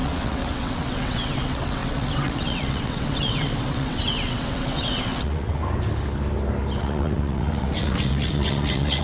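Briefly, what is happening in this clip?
Wild parrot calls.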